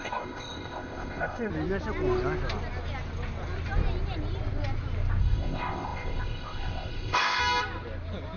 Anren Street, Shanghai - soundwalk
Walking inside the old neighborhoods, Binaural recording, Zoom H6+ Soundman OKM II
Shanghai, China, 25 November 2013, ~15:00